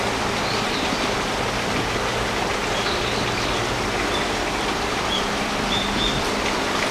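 Steady outdoor background rush with a faint low hum, and a few short, high bird chirps scattered through it.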